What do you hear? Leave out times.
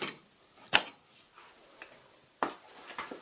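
Steel articulated TV wall bracket being swung by hand on its pivots: a series of sharp metallic clinks and knocks at irregular intervals.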